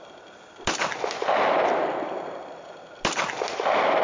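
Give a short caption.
Shots from a 1911 pistol.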